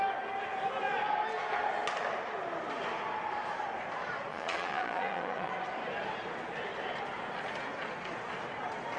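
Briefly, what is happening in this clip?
Ice hockey game sound in a rink: a steady murmur of spectator voices, broken a few times by sharp knocks of sticks and puck on the ice and boards.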